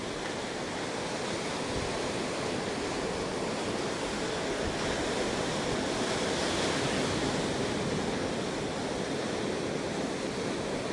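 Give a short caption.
Small ocean waves breaking and washing up over a rocky beach.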